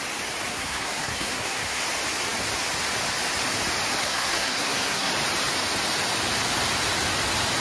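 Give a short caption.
Waterfall.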